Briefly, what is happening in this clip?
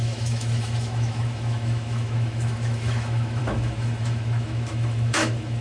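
A steady low appliance hum, with two sharp knocks.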